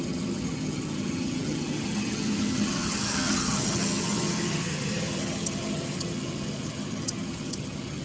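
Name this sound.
vehicle engine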